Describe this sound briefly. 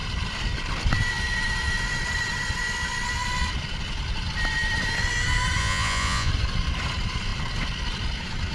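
Kuberg Ranger electric off-road motorbike's motor and drivetrain whining while riding.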